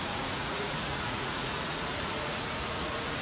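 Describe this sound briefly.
Supercharged GM 3800 Series III V6 on an engine dyno, exhaling through open headers.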